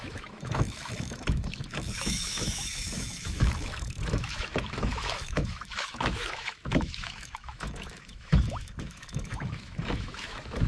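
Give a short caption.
Wind buffeting the microphone with a steady low rumble, while choppy water slaps and knocks against a plastic fishing kayak's hull in frequent short splashes.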